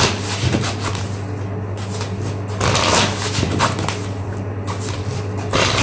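A deck of oracle cards being shuffled by hand, in short bursts: one right at the start, one about two and a half seconds in and one near the end. A low steady hum runs underneath.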